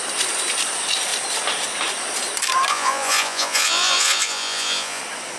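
Fish scales being scraped off a whole tilapia with a hand scaling tool: a quick run of short, rasping strokes about two and a half to four and a half seconds in, against a steady background.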